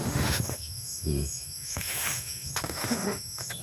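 Insects chirping steadily in a high, evenly pulsing trill, with soft rustling and handling noises over it.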